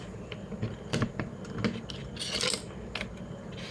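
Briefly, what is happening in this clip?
Small, irregular clicks and rustles of jumper wires being handled and their female connectors pushed onto a Raspberry Pi 3's GPIO header pins.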